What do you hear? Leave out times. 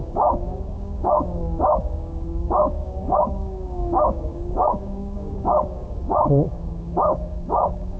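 A small dog barking repeatedly.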